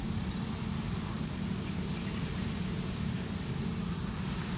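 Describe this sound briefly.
Claas Lexion 600 TT combine harvester cutting oilseed rape with its V950 header, engine and threshing gear running in a steady drone with a steady hum over it. It grows gradually louder as the machine comes closer.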